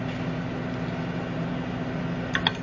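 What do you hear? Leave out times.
Steady low hum of a running kitchen appliance.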